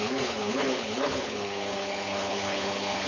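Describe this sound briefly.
Toyota TS040 Hybrid's 3.7-litre V8 idling steadily while the car is stationary.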